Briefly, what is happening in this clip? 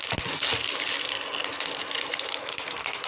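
Hot oil crackling and sizzling in a tawa under pieces of shallow-fried chicken, with a wooden spatula scraping and knocking as the pieces are lifted out.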